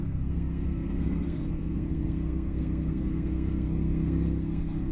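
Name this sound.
motorcycle engine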